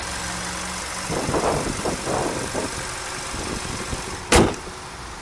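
2015 Kia Sorento's 2.4-liter GDI four-cylinder engine idling steadily, then a stretch of handling and rattling noise, and one loud thud about four seconds in as the hood is slammed shut.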